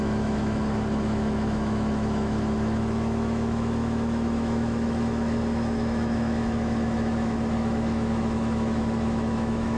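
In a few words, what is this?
ATV engine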